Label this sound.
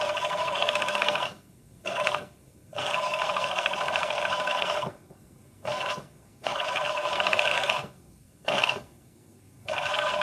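sewing machine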